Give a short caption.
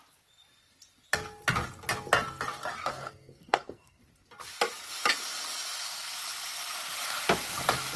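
Metal spatula scraping and tapping against a metal wok in quick, regular strokes while stir-frying.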